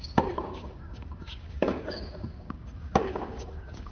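Tennis balls struck by rackets in a baseline rally on a hard court: three sharp hits about a second and a half apart, each echoing briefly off the empty stadium stands, with short high squeaks between them.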